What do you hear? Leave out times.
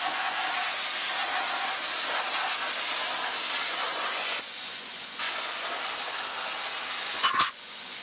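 Handheld plasma cutter cutting a strip from steel sheet.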